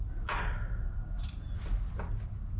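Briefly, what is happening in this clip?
Light clicks and knocks as gloved hands move wiring and copper lines inside an outdoor heat pump cabinet.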